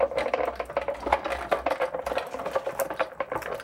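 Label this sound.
dolly wheels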